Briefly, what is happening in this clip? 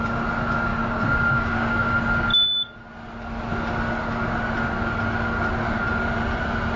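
Electric slide-out motor of a travel trailer running steadily with a whine as it moves the slide-out room.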